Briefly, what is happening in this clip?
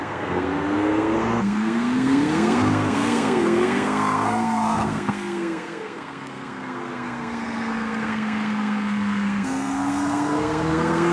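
Several supercars accelerating hard away one after another, their engines rising in pitch and dropping back at each upshift, in a run of separate clips.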